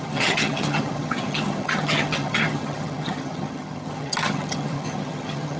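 Wax crayon scratching on paper in short, irregular strokes, hatching stripes onto a drawing, over a faint steady room hum.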